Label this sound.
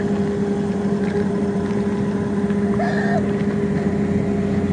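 motor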